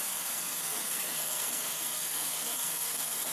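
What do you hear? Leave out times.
Hot water tap running steadily into a sink, with a low steady hum from the ProGlide Styler razor's vibration motor as it shaves.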